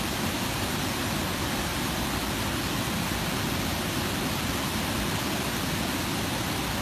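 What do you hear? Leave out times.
Waterfall: falling water making a steady, unbroken rushing noise that holds the same level throughout.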